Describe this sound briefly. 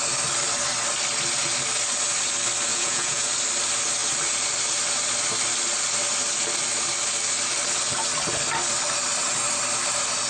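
Bathroom sink tap running steadily, the stream splashing over the plastic parts of a hang-on-back aquarium filter as they are rinsed and scrubbed with a brush. A few faint clicks sound through it.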